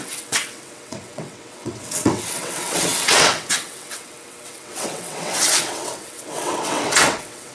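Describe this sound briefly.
Kitchen cabinet drawers on metal drawer slides being pulled open and pushed shut several times to check the newly mounted drawer fronts: short sliding rushes and wooden knocks as the drawers close.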